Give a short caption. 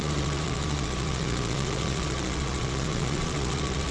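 Helicopter in flight: a steady, loud drone of the engine and rotor, unchanging throughout.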